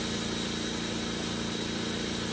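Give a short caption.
Steady hum of an idling engine.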